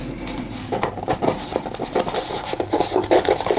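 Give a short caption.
A blade slitting the seal of a small cardboard box.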